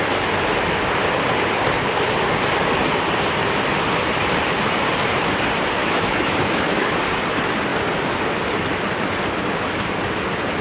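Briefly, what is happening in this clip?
OO gauge model trains running on the layout track: a steady rushing of metal wheels on rails with motor hum, including the Hornby Class 43 HST power car with its five-pole can motor.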